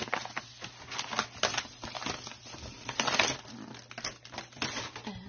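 Padded mailer envelope crinkling and rustling as it is handled and pulled off a boxed item, in a dense run of irregular crackles.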